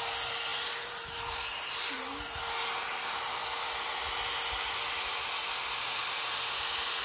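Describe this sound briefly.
One-step hot air brush hair dryer blowing, a steady rush of air over a steady motor whine. The rush dips and swells as the bristle brush head is worked through hair.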